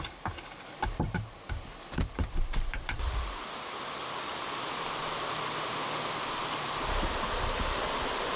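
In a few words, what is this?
digging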